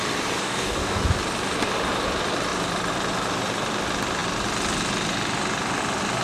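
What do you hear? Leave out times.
A vehicle engine idling steadily under an even hiss.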